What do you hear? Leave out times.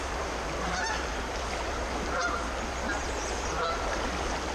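Scattered short bird calls, about a dozen.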